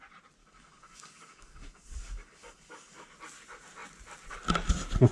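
Quick, short panting breaths, faint at first, with a louder run of pants near the end.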